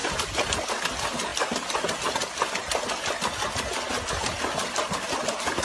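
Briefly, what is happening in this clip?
Water splashing in a plastic tub as a dog paws at it with its front legs, a rapid, continuous churning of many small splashes.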